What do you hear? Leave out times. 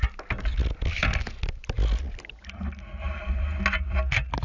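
A metal clam dredge hauled up from the seabed: first a low, muffled underwater hum.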